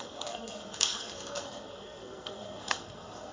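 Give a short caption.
Paper sticker packet being torn open and the stickers handled.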